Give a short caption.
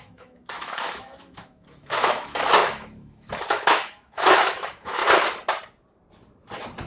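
Hands working inside an opened old transformer welding machine.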